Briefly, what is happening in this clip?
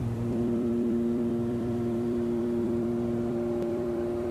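Cabin drone of a Cessna 414A Chancellor's twin turbocharged Continental six-cylinder engines and propellers in level cruise flight: a steady hum with several steady pitched tones.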